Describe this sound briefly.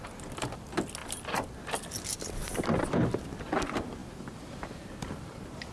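Scattered clicks, knocks and rattles of someone rummaging about a car and opening its door.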